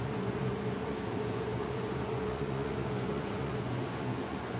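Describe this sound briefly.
Steady mechanical hum aboard a boat at sea: several held low tones over an even hiss, running unchanged.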